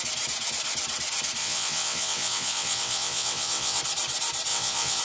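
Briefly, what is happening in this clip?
Brass seal stamp rubbed by hand on wet 400-grit wet/dry sandpaper.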